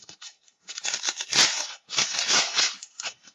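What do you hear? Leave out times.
Foil wrapper of a trading-card pack being torn open and crinkled by hand.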